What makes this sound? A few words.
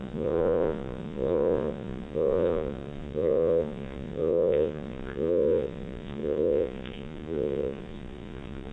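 animal call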